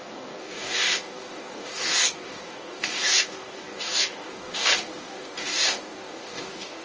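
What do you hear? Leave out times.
A razor-sharp, hard-steel kitchen knife slicing through a held sheet of paper in a sharpness test.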